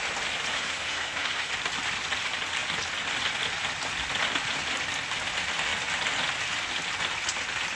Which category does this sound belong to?
Sound effects > Natural elements and explosions